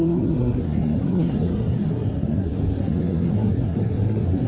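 Steady rumble of road traffic from the highway bridge, with a heavy vehicle's engine hum joining in about halfway through.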